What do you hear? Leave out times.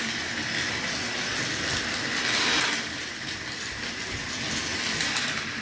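Battery-powered TrackMaster toy trains running on plastic track: a steady whirr of small electric motors and wheels rattling on the track, swelling louder several times as engines pass close by.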